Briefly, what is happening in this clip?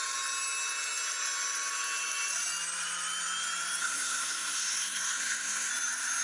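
Aircraft turbine engine spooling up.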